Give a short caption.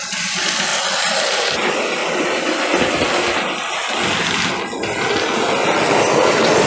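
Hornby OO gauge BR Standard 9F 2-10-0 model locomotive running round the layout, its electric motor and wheels on the track making a steady hiss-like whirr that swells and fades several times as it passes nearer and farther.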